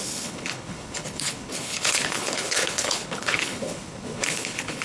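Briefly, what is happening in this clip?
A sheet of kraft paper being handled and folded on a tabletop: irregular sharp crackles and taps as it is laid down, flattened and creased by hand.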